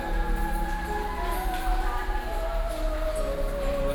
Sec., Roosevelt Rd., Da’an Dist. - Walking in the underpass
Walking in the underpass, Traffic Sound
Zoom H4n+ Soundman OKM II
Zhongzheng District, Taipei City, Taiwan, 28 June